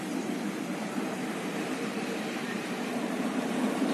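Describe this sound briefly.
Diesel locomotive engine running as the locomotive draws near.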